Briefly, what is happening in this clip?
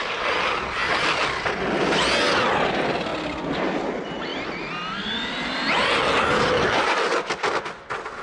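Traxxas Maxx electric RC monster truck driving past, its brushless motor whining up and down in pitch as it accelerates and slows.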